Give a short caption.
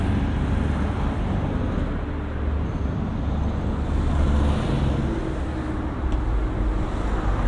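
Road traffic on a city street: a steady low engine rumble with several cars passing by one after another, each swelling up and fading away.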